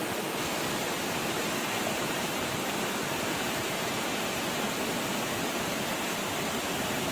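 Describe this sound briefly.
Muddy floodwater rushing in a swollen, overflowing stream, a steady loud rush with no let-up.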